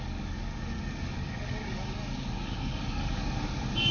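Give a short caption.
Steady rumble of road traffic and street noise picked up by an outdoor reporter's open microphone over a live link.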